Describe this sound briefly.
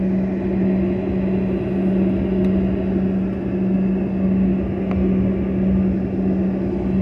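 Cabin noise of a Bombardier CRJ-200 regional jet taxiing: a steady hum from the engines at taxi power over a constant rush of air.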